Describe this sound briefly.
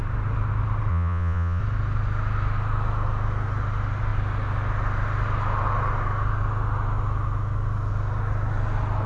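Steady low rumble of a car heard from inside its cabin as it creeps forward in slow traffic, with no sharp events.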